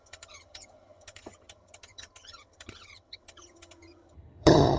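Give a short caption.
Ping-pong balls struck with a table tennis paddle and bouncing on a timber floor: many quick, irregular light clicks and taps.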